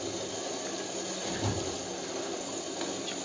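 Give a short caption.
Gulab jamun dough balls sizzling steadily as they deep-fry in hot oil, with a few clinks and knocks of a perforated metal skimmer against the pan.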